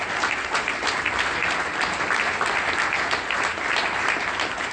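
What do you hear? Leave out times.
Audience applauding a just-announced award winner.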